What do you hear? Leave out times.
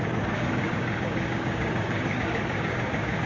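Kubota D1402 diesel engine idling steadily.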